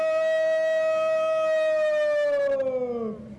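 A parade commander's drawn-out shouted word of command, held loud and steady on one pitch for about three seconds, then dropping in pitch and dying away near the end.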